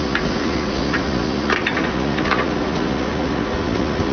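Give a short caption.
Steady machine hum, like a fan or air-conditioning unit.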